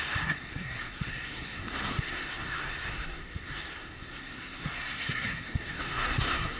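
Skis hissing and scraping over packed snow, swelling every couple of seconds with the turns, while wind buffets the camera microphone with low thumps.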